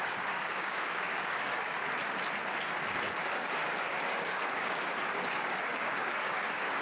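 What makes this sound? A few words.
audience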